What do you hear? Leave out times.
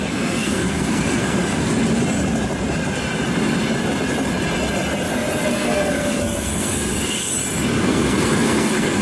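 Freight train wagons (container flatcars, gondolas and tank cars) rolling past close by, a dense steady rumble and clatter of steel wheels on rail.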